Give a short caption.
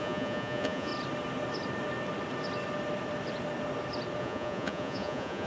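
NJ Transit ALP-46A electric locomotive hauling a passenger train at low speed: a steady electrical whine of several held tones over a rumbling rush of noise.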